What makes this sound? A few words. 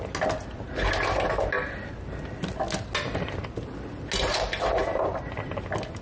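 vegetables dropping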